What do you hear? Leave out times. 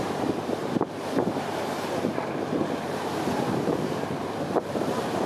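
Water rushing and splashing along the hull of a moving boat, with wind buffeting the microphone.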